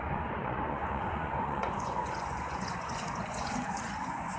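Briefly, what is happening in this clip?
Water splashing and trickling as a hooked carp thrashes at the surface and is drawn into a landing net, with small splashes scattered over a steady wash of water noise.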